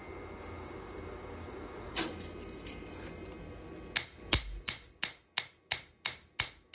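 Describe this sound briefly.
Hammer blows on hot steel in a knife forge.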